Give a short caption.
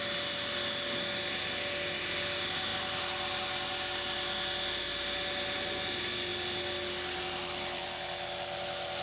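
Align T-Rex 450 XL electric radio-controlled model helicopter flying: a steady high-pitched whine of the electric motor and drivetrain with the hum of the spinning rotors.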